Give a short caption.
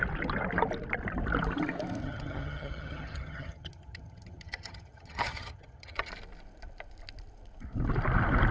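Scuba diver breathing through a regulator underwater.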